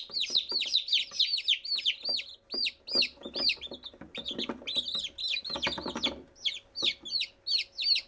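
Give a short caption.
A group of day-old chicks peeping continuously, many rapid high-pitched cheeps overlapping one another.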